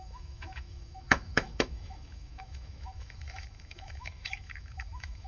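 An egg is rapped three times in quick succession against the rim of a glass bowl to crack it, followed by lighter clicks of the shell being pulled apart over the bowl.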